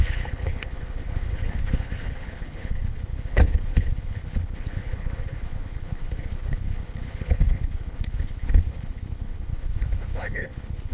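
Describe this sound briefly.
Mountain bike ridden down a bumpy dirt track, heard from a camera on the bike: a steady rumble of wind and tyres on the microphone, broken by sharp knocks and rattles as the bike hits bumps.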